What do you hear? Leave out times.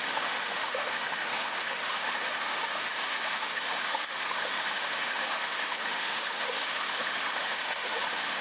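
Mountain stream running over rocks in small cascades: a steady splashing rush of water.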